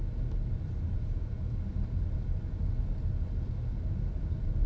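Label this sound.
car interior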